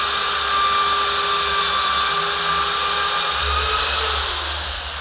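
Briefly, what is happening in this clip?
Handheld belt sander running against the wooden stem of a skin-on-frame canoe, a loud steady motor whine with belt-on-wood noise.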